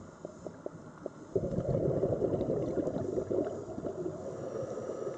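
Scuba diver exhaling through a regulator underwater: a burst of bubbles gurgling and crackling starts suddenly about one and a half seconds in and slowly dies away over the next few seconds. Scattered faint clicks before it.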